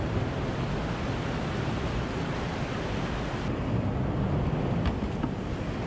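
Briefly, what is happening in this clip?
Whitewater rapids rushing steadily around a kayak running a rocky rapid.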